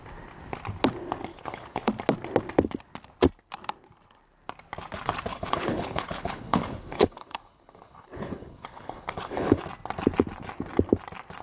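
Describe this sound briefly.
Paintball markers firing in a game.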